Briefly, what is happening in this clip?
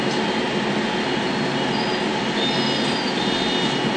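Inside the passenger cabin of a MAN natural-gas (CNG) articulated city bus standing with its engine running: a steady, even hum.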